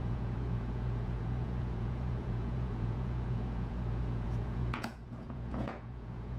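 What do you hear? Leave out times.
A lighter being worked to light a corncob pipe.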